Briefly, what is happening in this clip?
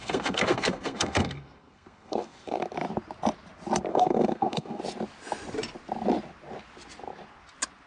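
Irregular clicks, knocks and scraping of plastic dashboard trim and parts being worked loose and pulled out of a Holden VS Commodore's dash, in short bursts with brief pauses.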